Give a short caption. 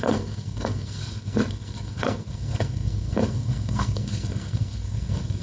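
A person biting and chewing something crunchy close to the microphone: sharp crunches at irregular intervals, with quieter chewing between them.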